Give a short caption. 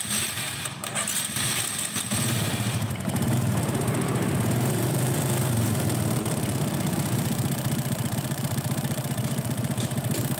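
Honda Supra 125 engine turned over with its spark plug out and held against the cylinder head for a spark test. A few clicks come first.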